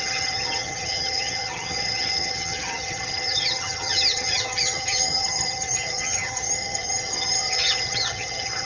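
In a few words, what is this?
birds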